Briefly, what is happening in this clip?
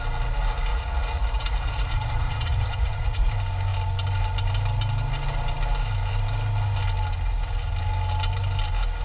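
Polaris RZR 900's twin-cylinder engine running at low trail speed, heard from inside the cab.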